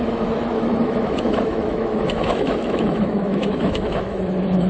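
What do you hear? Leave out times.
Running noise of a vehicle on the move: a steady low hum over rumble.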